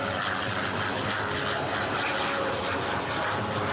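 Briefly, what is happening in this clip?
P-51 Mustang's V-12 piston engine and propeller running steadily as the fighter flies an aerobatic pass overhead, its pitch wavering slightly.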